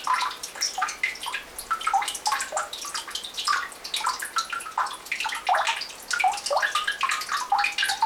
some desolate well with stench of dead beaver inside
20 January 2011, ~12:00